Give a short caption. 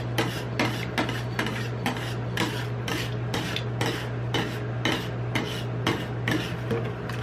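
Two metal spatulas chopping and scraping ice cream mix on a steel cold plate: quick, irregular clicks and taps of the blades striking the metal, with scraping in between, over a steady low hum.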